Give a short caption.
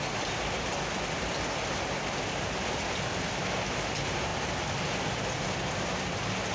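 Steady rainfall, with scattered sharp clicks of single drops striking close by.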